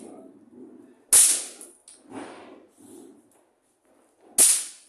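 Two sharp cracks from a child's small toy firecrackers going off, about three seconds apart.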